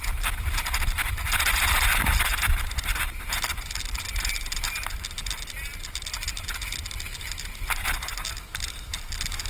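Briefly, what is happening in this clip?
Low, steady rumble of wind buffeting the camera's microphone as the boat runs.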